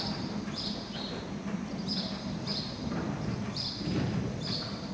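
Horse cantering on a sand arena surface, its hoofbeats dull and uneven, with short high chirps repeating every half second to a second.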